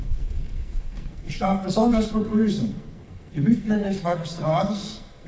Brass band and speeches in front of the former synagoge to commemorate the progrom in 1938 that expelled the jews from the small town Bad Orb, this year with a reflection on the World War One. Part one.
Recorded with DR-44WL.
Solpl. 2, 63619 Bad Orb, Deutschland